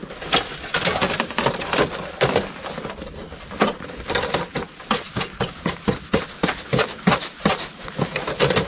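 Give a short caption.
Metal clinks, taps and clatter of a folding metal wood stove being unfolded and assembled by hand, its panels and legs knocking and clicking into place.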